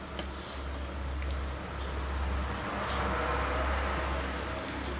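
Outdoor background sound: a steady low rumble that swells a little in the middle, a few short sharp clicks, and faint bird calls.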